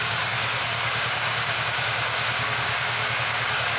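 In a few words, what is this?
motorcycle engine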